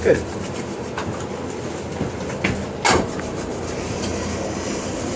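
A single sharp knock about halfway through, over low room tone.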